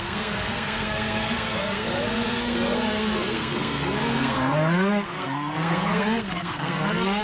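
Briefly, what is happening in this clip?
Small micro-ATV race quad engines revving up and down as the riders open and close the throttle through a trail section.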